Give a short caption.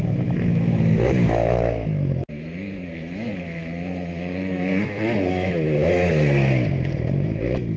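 Off-road rally motorcycles passing one after another on a dirt track, each engine revving hard, its note rising as it nears and falling away as it goes. The sound breaks off suddenly between passes.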